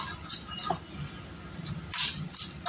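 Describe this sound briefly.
A pet hamster clambering about its cage.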